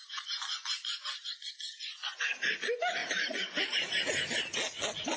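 A person snickering and laughing, coming in about halfway through, over a fast, steady pulsing sound.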